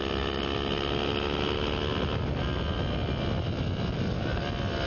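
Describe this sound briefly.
Kawasaki Ninja 650R's parallel-twin engine at track speed, its pitch climbing and falling in long sweeps as the throttle is opened and rolled off through the corners, with wind rushing over the fairing-mounted camera.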